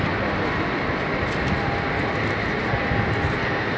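Steady engine drone with no breaks, from passing traffic or an aircraft overhead.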